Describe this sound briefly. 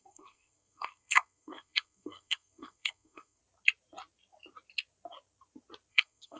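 Close-miked chewing of roasted vegetables.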